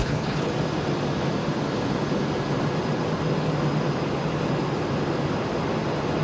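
F-16 fighter jet's engine making a steady jet roar as the aircraft takes off and climbs away, growing louder near the end.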